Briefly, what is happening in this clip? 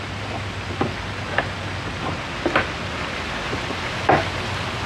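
About six sharp clicks and knocks of parts and tools being handled while setting up a rose engine lathe, spaced irregularly.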